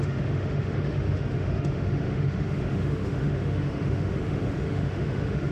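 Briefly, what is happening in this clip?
1997 Peterbilt 379's diesel engine idling steadily.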